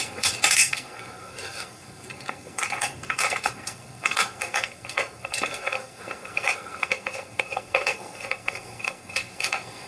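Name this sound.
screwdriver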